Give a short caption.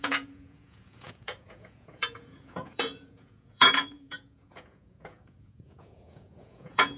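Steel tools knocking and clinking against the bolts and steel of an excavator's track chain guard, a socket wrench at work on the guard bolts. Irregular sharp metal knocks, several with a brief ringing.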